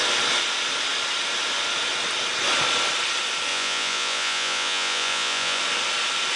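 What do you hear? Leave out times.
Metal lathe running under a heavy cut: a carbide insert in a 16 mm BXA tool holder turning a bar at a quarter-inch (6.35 mm) depth of cut.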